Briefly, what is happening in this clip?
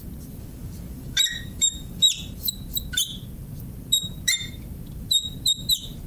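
Marker squeaking on the glass of a lightboard while writing.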